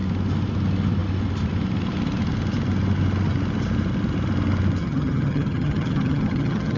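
Single-cylinder diesel engine of a two-wheel power tiller running steadily as it pulls a loaded trailer, a constant low chugging hum.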